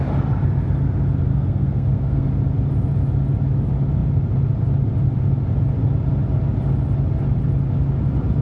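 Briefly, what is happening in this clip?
Semi-truck diesel engine running with a steady low hum, heard inside the cab.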